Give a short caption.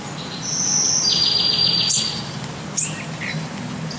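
Birds chirping.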